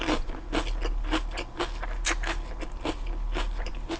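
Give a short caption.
Close-miked crunching and chewing of raw iceberg lettuce, with a run of crisp, watery crunches as leaves are bitten and chewed.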